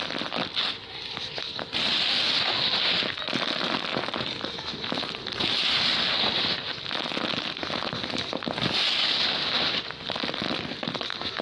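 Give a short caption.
Dry sand-cement-clay balls being crushed and crumbled by hand, giving a gritty crackling as the pieces break and the grit and powder pour down.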